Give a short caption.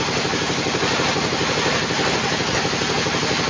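Sawmill band saw running with a steady machine hum.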